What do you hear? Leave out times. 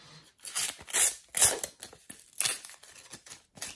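A Panini paper sticker packet being torn open by hand.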